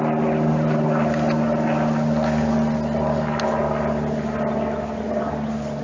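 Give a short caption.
A steady engine drone with a constant pitch, slowly fading away.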